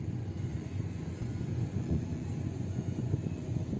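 Moving car: steady low rumble of road and engine noise as it drives along.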